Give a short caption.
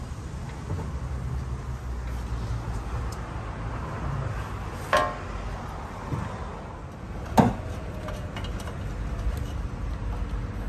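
Metal clanks and knocks from the exhaust pipework under a 1991 Cadillac Fleetwood as it is handled and repositioned with tools, with two sharp metallic clanks that ring briefly.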